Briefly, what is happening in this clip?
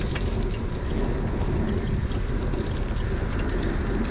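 Wind rushing over a bike-mounted GoPro action camera's microphone while riding, a steady low rumble.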